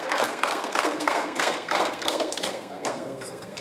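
Spectators clapping and calling out, the applause thinning and dying away over a few seconds.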